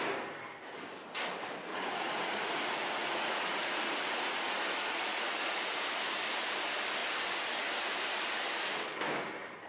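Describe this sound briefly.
Automatic chain link fence machine running, weaving PVC-coated wire into mesh.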